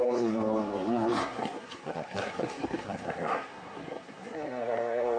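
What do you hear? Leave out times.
Grizzly bears calling during a fight.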